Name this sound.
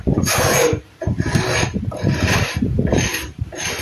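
scraper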